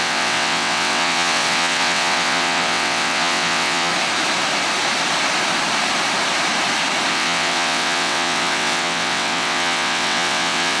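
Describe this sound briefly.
Swollen mountain stream in flood, its churning white water rushing over rocks in a steady, unbroken rush.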